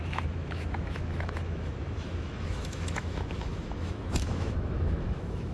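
Steady low rumble of wind on the microphone, with scattered light clicks and taps from handling a fishing rod and spinning reel.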